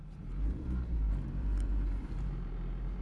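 Toyota Corolla's engine and road noise heard inside the cabin while driving: a steady low drone.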